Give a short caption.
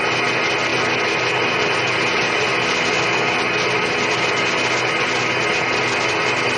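Centre lathe running at a steady speed, its chuck spinning a steel workpiece held on the tailstock centre: an even mechanical whir with gear noise.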